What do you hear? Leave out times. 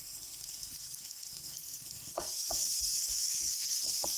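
Onions and mango pickle sizzling in hot oil in a non-stick frying pan, with a wooden spatula knocking and scraping on the pan.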